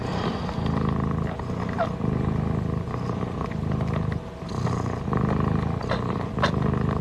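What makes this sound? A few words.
cat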